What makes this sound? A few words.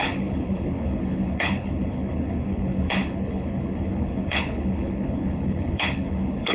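metronome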